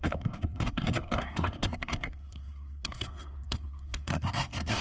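Rapid, irregular clicking and scraping with a short lull about two seconds in, over a steady low hum.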